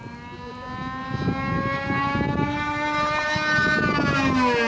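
Radio-controlled model airplane engines whining as the planes dive past, the pitch climbing for about four seconds and then falling away near the end.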